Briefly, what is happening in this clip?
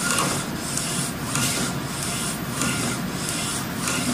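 DEM-JET UV3 flatbed UV printer printing on a tray of pens.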